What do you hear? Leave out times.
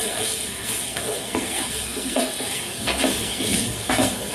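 Wooden spatula stirring thick-cut onion pieces in a nonstick frying pan, with irregular scrapes and taps against the pan over a faint sizzle as the onions soften in a little oil.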